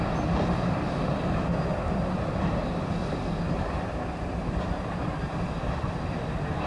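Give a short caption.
Steam-hauled train of flatcars and a caboose rolling past on the track and pulling away, its sound fading gradually as it goes.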